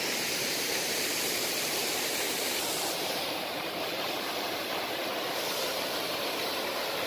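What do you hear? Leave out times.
Small waterfall pouring over boulders into a rocky stream.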